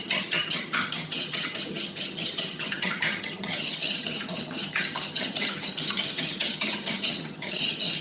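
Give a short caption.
Hand whisk beating eggs and cream into a liver-powder batter, clicking quickly and regularly against the side of a mixing bowl.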